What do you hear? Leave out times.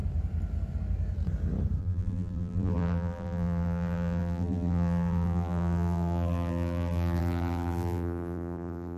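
ATV (quad bike) engine revving hard as it churns up a hill through deep snow, the note rising and falling with the throttle.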